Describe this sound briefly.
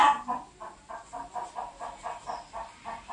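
Chicken clucking in quick runs of pulses.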